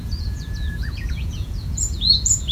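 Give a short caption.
A small songbird singing in woodland: three phrases of about five quick, high, down-slurred notes each.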